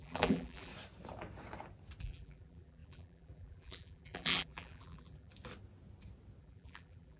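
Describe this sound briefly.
Hand work on a steering wheel: a utility knife cutting and trimming Alcantara fabric, with rustling and scraping of the fabric and small knocks as the wheel is handled.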